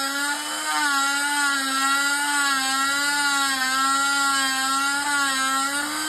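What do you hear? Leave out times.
Small cordless rotary tool running with a buffing disc, its motor whine wavering in pitch as the disc is pressed against an ebonite pipe stem to spread carnauba wax.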